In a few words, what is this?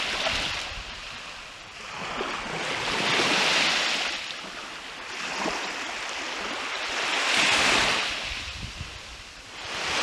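waves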